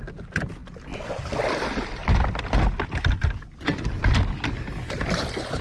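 Lake water lapping against a Skeeter bass boat's hull, with several thumps from about one and a half seconds in.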